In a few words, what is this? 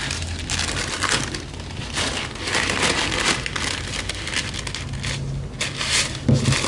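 tissue paper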